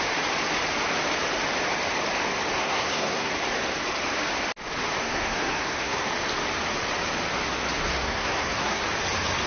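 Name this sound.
rain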